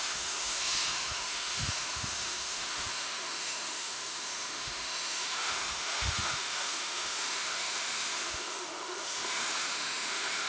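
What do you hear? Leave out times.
Hand-held cutting torch hissing steadily as it cuts through steel plate.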